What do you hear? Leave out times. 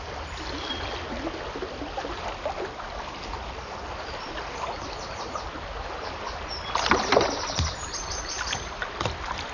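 River water rushing and splashing against a kayak's bow as it moves downstream.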